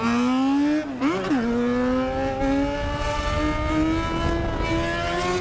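Yamaha XJ6 inline-four motorcycle engine pulling under throttle while riding. Its pitch climbs, dips and recovers about a second in, then rises slowly again and falls just before the end as the revs change through the gears. A low rumble of wind on the helmet-mounted microphone runs underneath.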